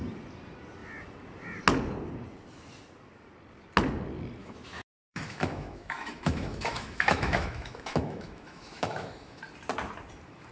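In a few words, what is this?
pickaxe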